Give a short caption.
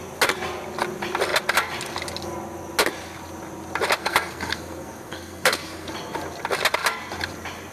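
Single-shot FN SCAR-L replica BB rifle being worked by hand.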